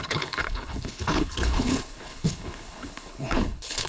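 Handling noises as rubber-coated work gloves are pulled on at a car's open trunk: rustling with several short knocks, and the loudest a sharp thump about three and a half seconds in.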